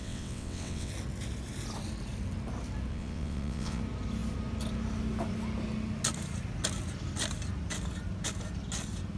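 Small short-handled hoe chopping into dry, clumpy soil: a quick run of sharp strikes, about three a second, from about five and a half seconds in. Under it a steady low rumble throughout.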